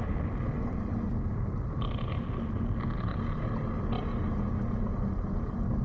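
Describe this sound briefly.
Underwater ship noise: a loud, steady deep rumble.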